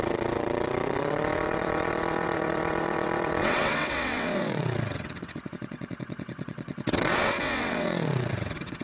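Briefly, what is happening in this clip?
2009 Kawasaki Versys 650's parallel-twin engine exhausting through a 16-inch glasspack muffler with a slash tip.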